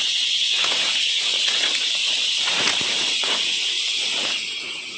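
A steady, high-pitched insect drone of the forest, fading about four and a half seconds in, with footsteps and rustling through leaf litter and undergrowth.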